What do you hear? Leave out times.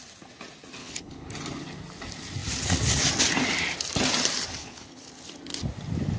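Mountain bike ridden on a dry dirt trail: tyres rolling and skidding over loose dirt and gravel, the noise rising and fading in several swells as the rider passes, with sharp knocks from the bike.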